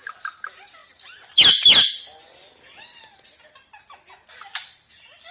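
Ringneck parakeet chattering softly in short chirps, with two loud, shrill screeches in quick succession about one and a half seconds in and another brief call near the end.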